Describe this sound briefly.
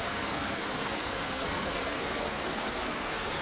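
Steady rain falling, an even hiss at a constant level without let-up.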